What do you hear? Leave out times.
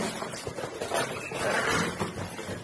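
Cardboard box flaps and plastic wrapping being handled while unpacking a stand mixer: irregular rustling and scraping with a few knocks.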